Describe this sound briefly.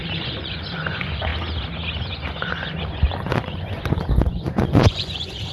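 A brooder full of young chicks peeping continuously, many high chirps overlapping.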